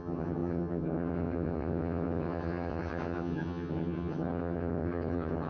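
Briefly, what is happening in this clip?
Steady wind buffeting the microphone, with small waves washing onto the sand beneath it.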